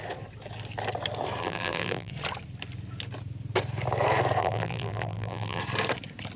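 Plastic toy excavator handled by hand, its bucket and tracks scraping and clicking on wet, gritty concrete in two spells of rasping noise, over a steady low hum.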